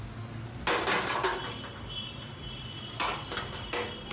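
Stainless steel pan and cooking utensils clattering on a gas stove: a quick cluster of metal clanks about a second in, then two single knocks near the end as the spatula works in the pan.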